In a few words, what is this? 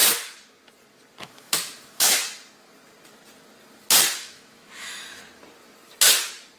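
pops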